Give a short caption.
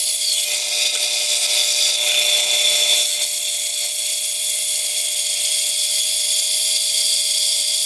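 Band saw running with a steady whine while its blade cuts a small, thin workpiece; the hiss of the cut comes and goes several times as the piece is fed into the blade and backed out.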